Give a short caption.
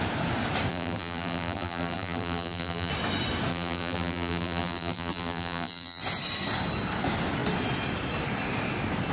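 Double-stack intermodal freight cars rolling past on steel rails: a steady rumble of wheels, with thin high-pitched wheel squeals coming and going.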